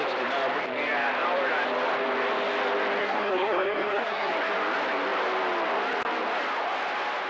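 CB radio receiver hissing with steady band static, with faint garbled voices of distant stations and a few steady heterodyne whistles under the noise.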